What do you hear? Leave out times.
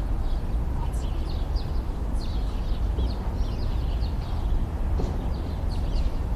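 Birds calling: many short high chirps throughout.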